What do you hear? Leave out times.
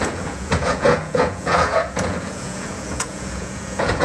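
Mini excavator's diesel engine running steadily while its bucket tears into a building.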